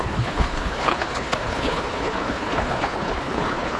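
Shallow river running over rocks and gravel: a steady rush of water.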